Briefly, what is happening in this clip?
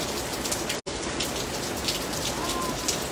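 Heavy rain falling steadily, with many close drops striking in sharp little ticks over the general hiss of the downpour.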